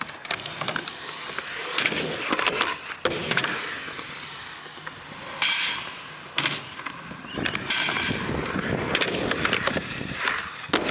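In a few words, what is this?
skateboard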